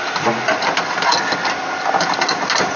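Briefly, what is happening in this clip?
Irregular clicks and taps of coax cables with metal F-connectors being handled and a Leviton coax splitter being fitted on a perforated metal enclosure panel.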